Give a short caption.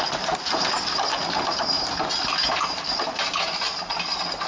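A team of draft horses hauling a log on a wheeled logging arch uphill.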